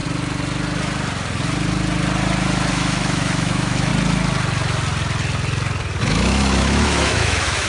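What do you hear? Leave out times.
Quad bike (ATV) engine working through deep mud and water, the drone building steadily.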